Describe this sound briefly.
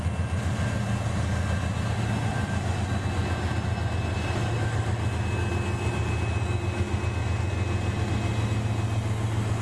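Diesel locomotives of a CSX freight train passing close by: a steady heavy engine drone with a thin high whine that slowly falls in pitch.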